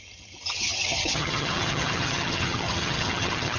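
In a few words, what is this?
vehicle in water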